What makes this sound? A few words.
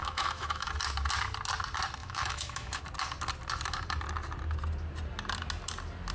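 toy car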